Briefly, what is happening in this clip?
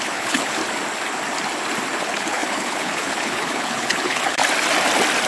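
Shallow rocky river flowing steadily, with scattered knocks and splashes of things being moved at the water's edge and in the stream.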